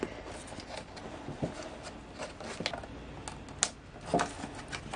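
Thin clear plastic tub and its snap-on lid being handled and prised open: scattered light clicks and crinkles, the sharpest click a little under four seconds in.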